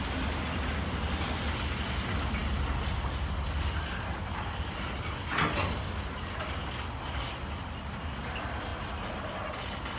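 Freight train of container flat wagons rolling past: a steady low rumble and clatter of wheels on rail that slowly fades as the train draws away, with one sharp knock about five seconds in.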